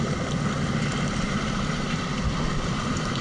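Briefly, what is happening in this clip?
Jet ski engine running steadily, a continuous low drone.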